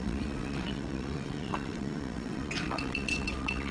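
Ice cubes clinking against a glass mason jar: several light, ringing clinks near the end.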